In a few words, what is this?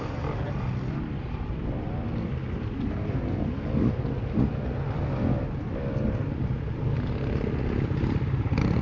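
dirt bike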